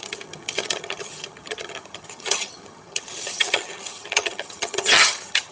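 Plastic clips and trim of a Mini Cooper S R56 front grille clicking and knocking as the tabs are pushed in and popped out, with one louder crack about four and a half seconds in as the grille comes loose.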